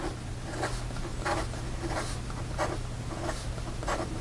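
Fine stainless steel nib of a Caran d'Ache 849 fountain pen scratching across paper in fast writing strokes. It is a quick string of short, light scratches, one for each pen stroke.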